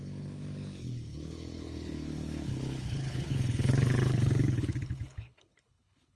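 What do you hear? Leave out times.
Small 110cc quad (ATV) engine running under throttle.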